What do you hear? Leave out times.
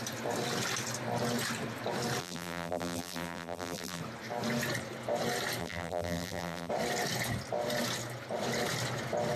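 Colormaq LCA11 Black top-loading washing machine agitating a load of cloths and towels in rinse water.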